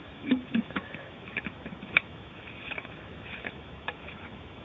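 Scattered light clicks and taps of a plastic water bottle's flip-top lid being fiddled with and closed. The sharpest clicks come at the start and about two seconds in.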